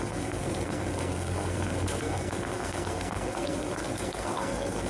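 Spiced tomato-onion gravy boiling in a pan, a steady bubbling with many small pops.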